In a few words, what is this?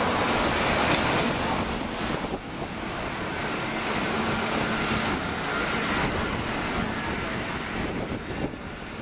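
wind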